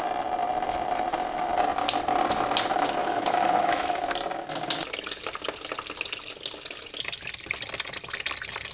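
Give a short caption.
A series of knocks and clicks as the BMW E30's plastic radiator drain plug is worked loose.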